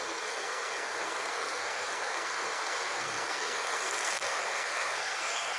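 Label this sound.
rain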